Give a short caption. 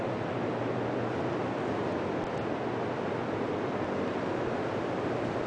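Orics R20 rotary tray sealer running: a loud, steady, even rushing noise with no distinct beat or tone.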